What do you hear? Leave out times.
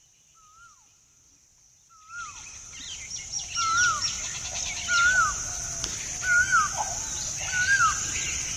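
Birds calling at dusk.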